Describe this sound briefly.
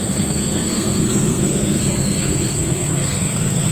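Riverbank ambience.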